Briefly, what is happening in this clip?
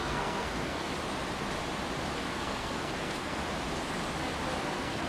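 Steady, even rushing noise with no distinct events and no rise or fall.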